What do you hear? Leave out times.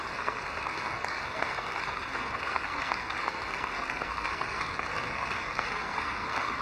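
Audience applauding steadily: dense, even clapping with no break.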